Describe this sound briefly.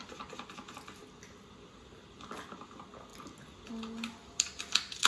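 Metal fork clinking and scraping on a porcelain plate while a brownie is broken apart, a scatter of small clicks and taps.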